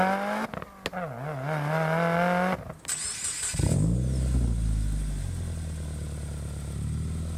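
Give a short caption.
Subaru WRX's turbocharged 2.0-litre flat-four revved repeatedly at a standstill through an X-Force cat-back exhaust on a catted J-pipe. It gives several quick rises and falls.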